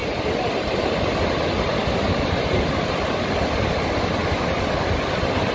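Breaking ocean surf on a beach: a steady, rumbling wash of waves with no distinct events.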